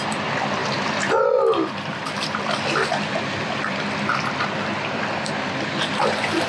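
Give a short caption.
Moving river water trickling and lapping among shoreline rocks, a steady wash dotted with small clicks and splashes.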